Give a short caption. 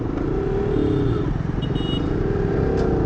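Motorcycle engine running on the move under heavy low wind rumble.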